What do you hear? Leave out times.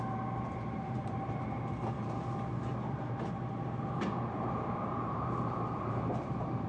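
Shinkansen bullet train running noise heard inside the passenger car as it picks up speed: a steady low hum and rumble.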